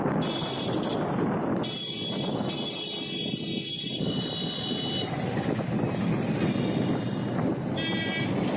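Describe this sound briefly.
Steady rush of wind and engine noise from a Suzuki GS150R motorcycle riding through traffic. Vehicle horns toot several times, in short blasts.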